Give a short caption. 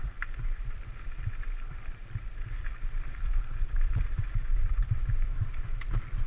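Mountain bike riding over a dirt single track, heard from a camera mounted on the bike or rider: a steady low rumble with frequent thumps and rattles as the bike jolts over bumps and rocks.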